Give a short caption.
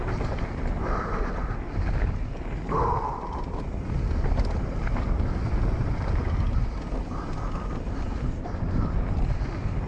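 Wind rushing over the microphone of a mountain bike's onboard camera, with the tyres rolling over a slightly moist dirt trail at speed.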